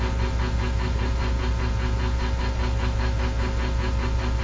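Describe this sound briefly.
Steady low electrical hum with a few faint steady tones above it, unchanging throughout: the background room tone picked up by a fixed camera's microphone.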